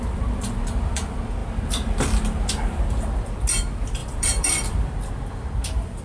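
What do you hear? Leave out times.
Light clinks and taps of china plates, bowls and a spoon during a meal eaten by hand, scattered through.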